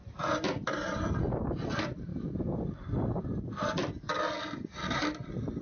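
A long flat paddle scraping through a big pot of cooked mutton biryani rice as it is turned, in a series of rasping strokes with a rumbling stretch in the middle.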